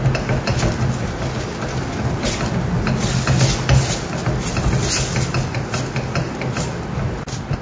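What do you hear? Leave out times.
Wooden spatula scraping and knocking against a stainless steel pan while stirring thick rice rava dough, a quick irregular run of clicks and scrapes over a steady low hum. The dough is being worked until it draws together into a thick mass.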